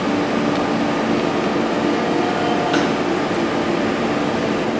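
Scharmann CNC horizontal floor borer running, with its column traversing along the bed: a steady machine hum with a low drone. There is a single light click about three seconds in.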